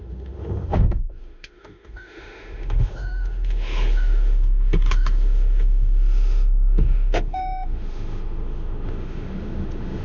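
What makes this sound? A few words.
car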